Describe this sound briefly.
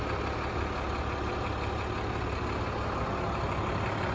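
A 7.6-litre MaxxForce DT466 inline-six turbo diesel idles steadily in a 2010 International 7400 dump truck.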